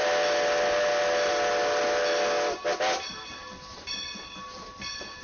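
Steam whistle of Strasburg Rail Road #90, a 1924 Baldwin 2-10-0 Decapod, blowing a long blast of several tones at once, with two short breaks just before it cuts off about three seconds in: sounding for a grade crossing. Then the train runs on much quieter, with a light ringing about twice a second.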